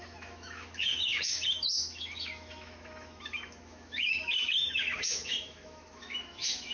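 Pet budgerigars chirping and squawking in three bursts of rapid, high warbling calls, the longest about half a second in and again around the middle.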